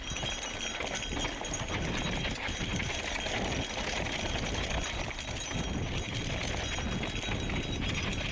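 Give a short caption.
Gravel bike descending a rough dirt singletrack: tyres rolling over the bumpy trail and the bike rattling with many small irregular knocks, under a steady rumble of wind on the microphone.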